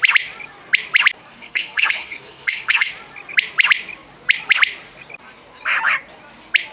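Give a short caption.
Rain quail calling: sharp, high notes repeated again and again, mostly in quick pairs and runs.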